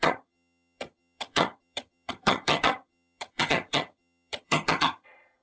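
Small magnetic balls snapping together in sharp, irregular clicks, often two in quick succession. Just before the end a steady hiss starts under fainter ticking.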